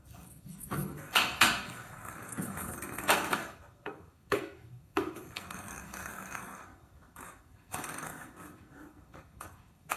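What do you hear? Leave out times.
A cat's small toy ball being batted about on a tiled floor: a scattered run of taps, clicks and knocks, with a few longer stretches of rolling and scraping.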